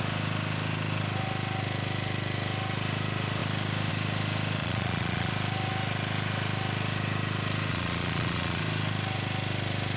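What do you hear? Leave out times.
Excell HD1500 portable generator's four-stroke Mitsubishi engine running at a steady speed.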